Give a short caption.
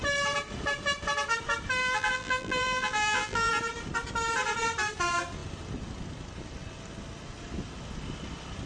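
Bus telolet: a Basuri multi-tone air horn on a coach playing two tunes of quick stepped notes.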